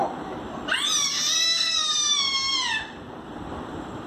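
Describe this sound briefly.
A toddler's high-pitched squealing vocalisations: one short squeal.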